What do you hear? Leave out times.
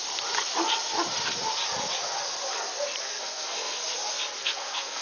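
Garden hose spraying a jet of water that hisses steadily and spatters on gravel, with scattered small ticks of water on stones.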